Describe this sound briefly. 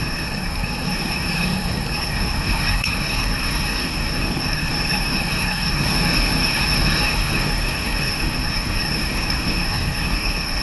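2003 Honda CRF450R's single-cylinder four-stroke engine running at light, easy throttle, its pitch stepping up and down as the rider rolls the throttle and shifts.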